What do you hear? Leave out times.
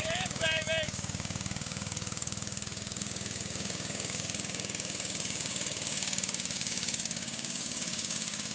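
Small engine of a homemade ride-on lawnmower running steadily.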